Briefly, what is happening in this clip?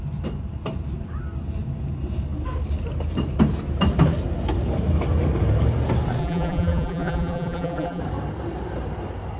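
Hi-rail pickup truck running along the railway track and passing close.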